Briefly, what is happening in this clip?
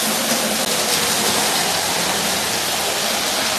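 Steady rain falling, with scattered close raindrops ticking.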